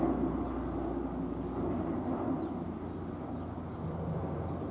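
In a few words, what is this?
airplane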